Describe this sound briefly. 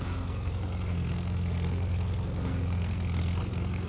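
Diesel engine of heavy earthmoving machinery running steadily at a loud, even level.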